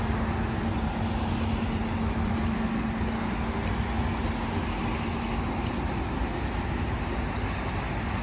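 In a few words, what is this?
engine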